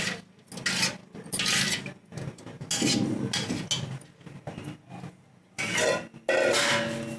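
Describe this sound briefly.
Soaked rice tipped and scraped from a steel bowl into a steel pot of boiling water.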